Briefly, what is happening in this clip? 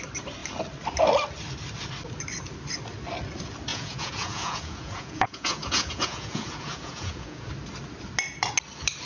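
Dishes being washed by hand at a stainless steel sink: plates, a mug and a spoon clinking and knocking, with sponge scrubbing and tap water.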